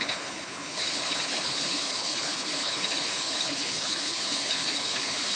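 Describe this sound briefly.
Rotary PET bottle filling and capping machine running.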